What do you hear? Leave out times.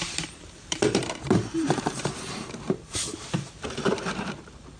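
A plastic Blu-ray case being opened and its discs handled by hand: rustling and scraping of plastic and cardboard with scattered sharp clicks.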